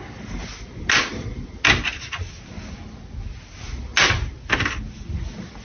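Pastel sticks clicking against a metal pastel tin as they are picked out: four sharp clicks, in two pairs about three seconds apart.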